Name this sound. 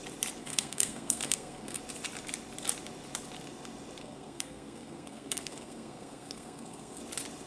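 plastic bag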